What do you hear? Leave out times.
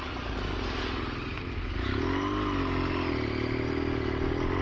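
Motorcycle engine running under way over a steady rush of wind and road noise.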